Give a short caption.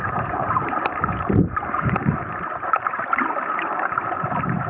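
Underwater water noise picked up by a submerged camera: a steady muffled hiss, with a few low whooshes of moving water and faint scattered clicks.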